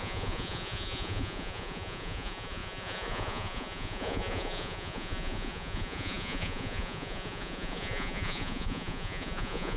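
Fishing reel cranked in short spurts, a high rasping whir heard four times, as a hooked bass is reeled in to the boat. There is a single knock about four seconds in.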